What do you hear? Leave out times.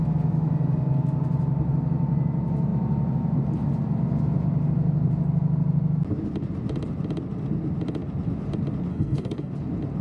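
Inside a KiHa 54 diesel railcar running.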